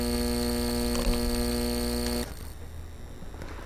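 Steady electrical hum with a buzzy stack of overtones, picked up on the recording line, with a faint click a little over a second in. The buzz cuts off about two and a half seconds in, leaving a low hiss.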